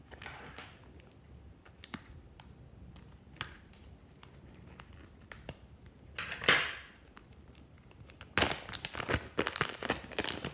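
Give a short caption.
Plastic packaging crinkling and tearing in irregular bursts as hands unwrap and handle blocks of soft modelling clay, with small clicks and rustles between.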